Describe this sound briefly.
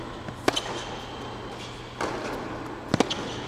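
Tennis rally on an indoor hard court.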